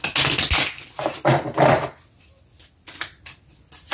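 A plastic bag crinkling and a deck of fortune cards being handled and shuffled by hand. There is a dense run of rustling over the first two seconds, then a pause and a few light taps of cards near the end.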